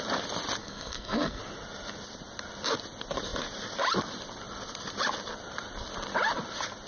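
Zippers on a tan tactical backpack being pulled shut in a series of short rasping strokes, roughly a second apart.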